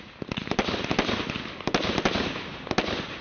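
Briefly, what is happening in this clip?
Brothers Pyrotechnics Wind Chill 18-shot fireworks cake firing.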